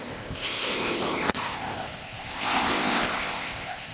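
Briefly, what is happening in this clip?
Small waves washing onto a sandy shore.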